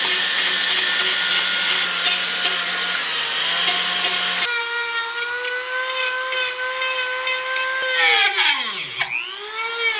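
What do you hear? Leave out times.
Makita battery chainsaw with an 8-inch bar running and cutting into wood: a steady electric motor whine that sags briefly a few times under load.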